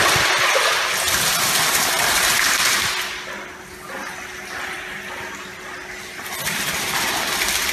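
Water splashing and sloshing for about three seconds as a dog wades up out of a hydrotherapy pool onto the step. A second, shorter burst of splashing comes near the end.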